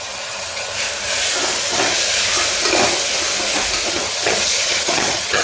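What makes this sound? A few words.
frying food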